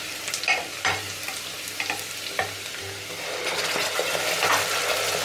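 Sliced onions frying and sizzling in oil in a pressure cooker while a wooden spatula stirs them, with a few sharp scrapes and knocks against the pot. Near the end, ground masala paste is scraped in from a steel bowl and the sizzle grows louder.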